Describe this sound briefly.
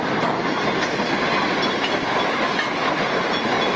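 Steel freight train's wagons rolling past with a steady rumble and rattle.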